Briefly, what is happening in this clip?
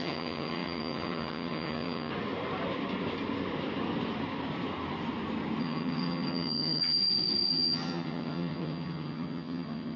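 Electric multiple-unit (EMU) local train running past at speed: a steady rumble of wheels on rails that eases slightly.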